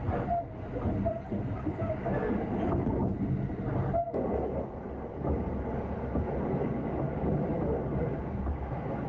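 Passenger train running, heard from inside the carriage: a steady rumble of wheels on track. It drops out briefly about three and a half seconds in.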